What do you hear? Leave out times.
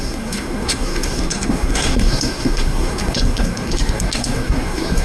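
Two people eating soaked panta bhat rice by hand: close chewing and wet mouth noises, with irregular clicks, crackles and occasional crunches as fingers work the wet rice on steel plates.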